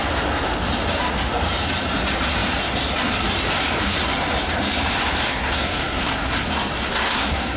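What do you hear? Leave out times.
Freight train of covered hopper cars rolling slowly past close by.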